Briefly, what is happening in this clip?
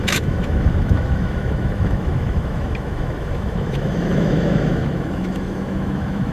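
Steady low hum of a motor vehicle's engine running.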